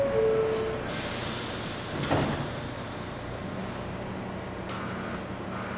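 Subway train's door chime, two short descending tones, followed by a hiss and the sliding doors thudding shut about two seconds in; then a steady low hum from the standing train.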